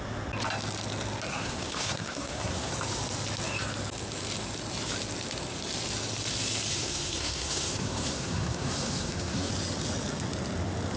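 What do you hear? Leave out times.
Pre-cooked chicken fajita meat sizzling in a non-stick frying pan on a canister gas camp stove.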